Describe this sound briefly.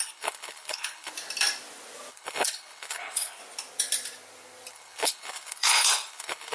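Metal clinks and rattles of an open-end spanner, nut and long threaded steel bolt being fitted and tightened on an aluminium stop clamped to a machine vise. Irregular clicks throughout.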